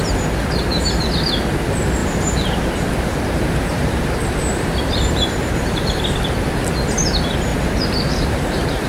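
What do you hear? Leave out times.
River water flowing as a steady rushing noise, with small birds chirping throughout in short, high calls.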